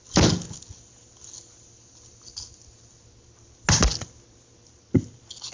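A wooden log slammed onto a cheap camera lying on the ground: one heavy thud about half a second in, a quick double blow around four seconds in that throws up soil, then lighter knocks near the end.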